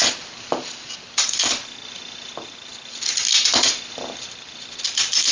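Knife cutting chunks off a peeled pear held in the hand, the pieces dropping onto a plastic cutting board: four short clusters of crisp clicks and taps, one every two seconds or so.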